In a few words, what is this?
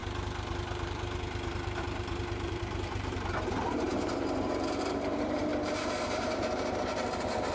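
tractor engine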